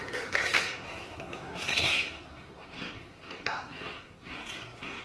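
Fried pork rind being bitten and chewed, with a run of crisp crackling crunches; the loudest crunch comes about two seconds in.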